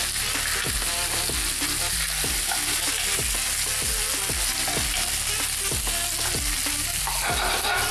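Melted butter sizzling and spitting in a hot frying pan as it is spooned over a ribeye steak with garlic and herbs. Underneath runs a steady low beat of about three thuds a second.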